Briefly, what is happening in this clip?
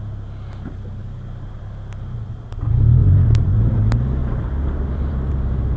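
Scion FR-S's 2.0-litre flat-four engine heard from inside the cabin as the car drives off slowly, pitch rising and dropping with the throttle.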